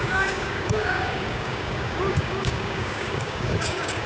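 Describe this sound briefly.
Football being struck at goal and met by goalkeepers' hands during goalkeeper drills.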